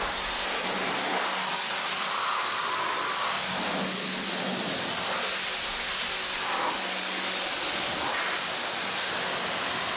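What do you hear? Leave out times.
Pressure washer jet hissing and spattering off the plastic panels of an electric car's front trunk, over the steady hum of the washer's motor. The spray breaks off briefly a couple of times.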